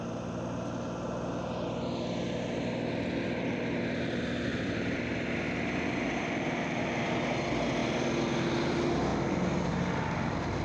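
Diesel tractor engine running as a tractor pulling a trolley comes up and passes close by, getting louder from about one and a half seconds in and staying loud to the end.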